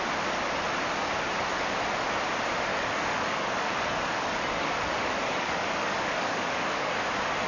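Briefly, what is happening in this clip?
Mountain waterfall and white-water torrent rushing over rocks, a steady, unbroken rush of water.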